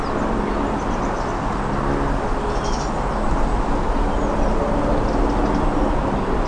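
Small birds chirping faintly here and there, a few calls together about two and a half seconds in and more near the end, over a steady low outdoor hum.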